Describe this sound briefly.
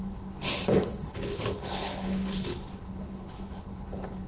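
Kitchen knife cutting a green apple on a plastic cutting board: a few scattered taps and clicks of the blade meeting the board.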